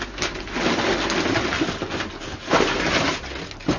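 Crumpled brown kraft packing paper and a plastic bag rustling and crinkling as hands dig through a cardboard box and pull items out, in uneven swells.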